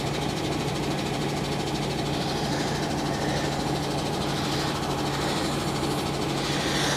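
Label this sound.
diesel engine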